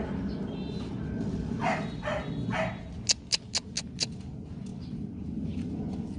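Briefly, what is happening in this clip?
Rottweiler puppies barking in short yaps during rough play, in two bursts of several barks each.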